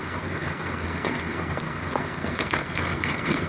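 Light clicks and taps of a plastic loose-powder jar being handled and turned in the fingers, scattered and more frequent in the second half, over a faint steady hum.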